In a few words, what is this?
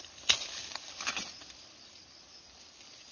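insects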